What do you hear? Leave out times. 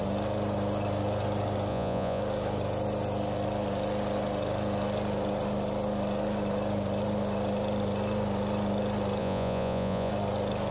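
Walk-behind gasoline rotary lawn mower engine running at a steady speed while the mower is pushed through grass, cutting. The engine note holds even throughout.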